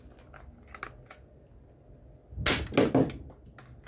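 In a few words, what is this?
toy gun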